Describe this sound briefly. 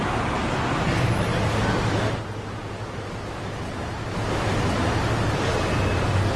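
City street traffic.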